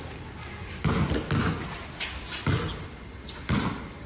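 Basketball being dribbled on a concrete court: five sharp bounces, the first two about half a second apart, then roughly one a second.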